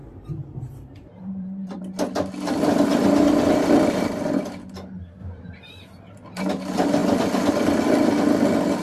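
Sewing machine running a line of basting stitches in two runs: it starts about a second in, stops for about a second near the middle, then runs again until just before the end.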